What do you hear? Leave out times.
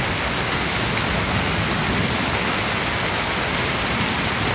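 Heavy thunderstorm rain pouring down steadily.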